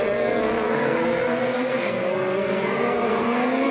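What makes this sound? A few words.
UTV engine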